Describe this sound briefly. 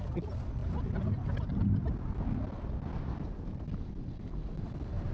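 Steady road rumble and wind noise picked up by an action camera on the handlebars of a moving electric scooter, with scattered small knocks and rattles.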